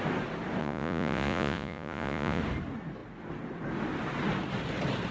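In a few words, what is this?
ball pit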